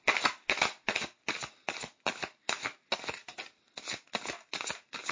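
A deck of chakra reading cards being shuffled by hand: a quick, even run of soft card slaps and flicks, about five a second.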